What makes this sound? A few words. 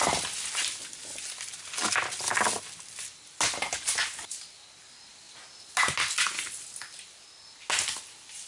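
knocking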